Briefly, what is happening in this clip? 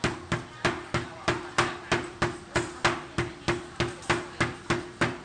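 Two heavy mallets taking turns pounding a slab of khanom tub tab (Thai peanut brittle) on a wooden block.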